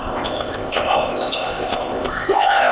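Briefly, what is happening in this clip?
Busy badminton hall: a stream of sharp clicks from rackets striking shuttlecocks on several courts, with occasional squeaks of court shoes and the chatter of players, all echoing in the large hall.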